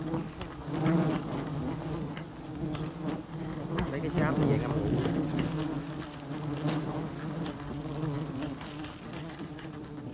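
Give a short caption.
A cloud of honeybees buzzing steadily right at the microphone around an exposed wild comb as it is cut open. Scattered clicks and rustles come from the knife and the handling of comb and palm fronds.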